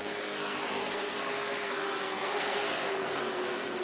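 A pack of Sportsman stock cars racing past on an asphalt oval just after a restart, many engines running at high revs together. Several engine notes overlap, and some slide down in pitch as cars go by.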